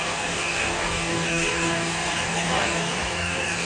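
Steady low electrical hum with a faint hiss, a room tone with no other event standing out.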